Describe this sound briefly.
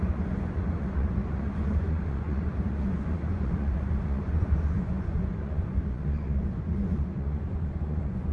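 Toronto subway train, a Toronto Rocket car, running between stations, heard from inside the car: a steady, loud rumble of wheels on track.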